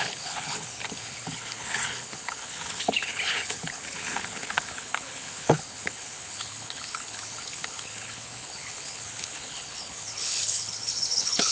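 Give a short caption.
Fish being prepared by hand on a wooden board: a knife scoring the fish skin.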